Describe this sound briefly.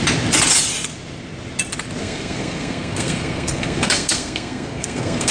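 Pneumatic rivet gun setting rivets into the blades of a stainless-steel turbine roof ventilator.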